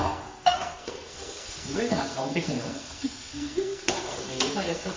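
A wooden spatula scraping and knocking against a frying pan a few times, then cooked rice being stirred in a large aluminium pot over the stove with a steady frying sizzle.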